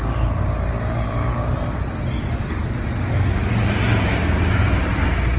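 Vehicle engines running with a steady low rumble, and a motorcycle passing about four seconds in, its noise swelling and then fading.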